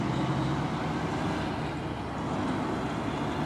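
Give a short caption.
Departing semi trucks' diesel engines rumble.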